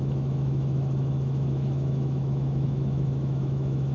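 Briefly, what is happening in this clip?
Helicopter in flight heard from inside the cabin: a steady, loud engine-and-rotor drone dominated by one constant low hum.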